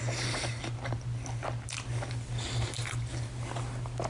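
Close-miked chewing of a mouthful of Burger King Whopper Jr. with the mouth closed: quiet, wet mouth sounds with a few small clicks. A faint steady low hum lies under it.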